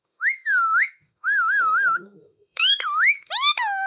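Rose-ringed parakeet whistling: a sweeping up-and-down whistle, then a wavering whistle with a few quick wobbles, then a run of short rising calls near the end.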